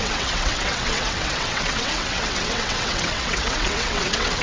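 Soft rain recording, an even, steady patter, with a faint, indistinct voice wavering underneath: the quiet layered affirmations of a subliminal track.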